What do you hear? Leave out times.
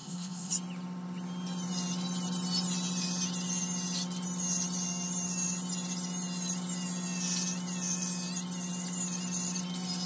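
Cordless die grinder grinding steel around a hole in a scraper apron.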